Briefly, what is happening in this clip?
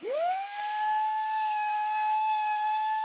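Random orbital sander spinning up to a steady high whine while sanding the edge of a cherry wood plate.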